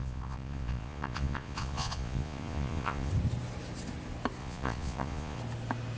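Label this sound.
impact driver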